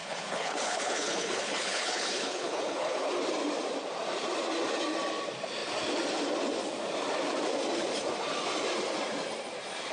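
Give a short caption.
Narrow-gauge electric train passing close by, its wheels clattering over the rail joints in a regular beat.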